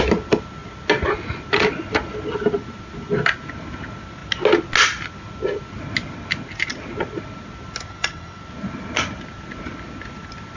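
Scattered plastic clicks and taps as the Zipato power module's housing is refitted over its circuit board, with one sharp, loud snap about four and a half seconds in as the cover goes on. A faint steady high tone runs underneath.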